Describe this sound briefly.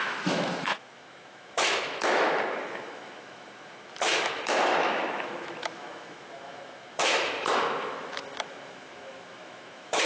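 Baseball practice impacts.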